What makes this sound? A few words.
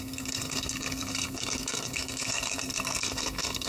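handling materials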